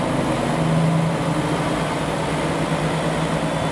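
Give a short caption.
Diesel engines of a two-car KiHa 47 and KiHa 125 railcar train idling, a steady low hum.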